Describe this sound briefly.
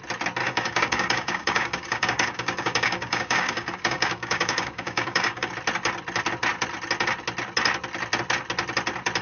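Golden hamster running in a plastic exercise wheel.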